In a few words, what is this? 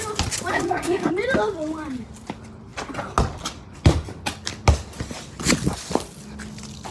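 children playing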